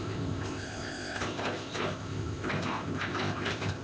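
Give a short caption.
Hydraulic crawler excavator's diesel engine running at a steady hum while its bucket digs into the dirt bank, with repeated bursts of scraping and knocking as the bucket cuts and drags the soil.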